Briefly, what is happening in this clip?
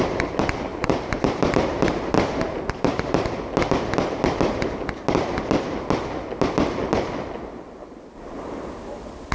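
Aerial fireworks firing and bursting.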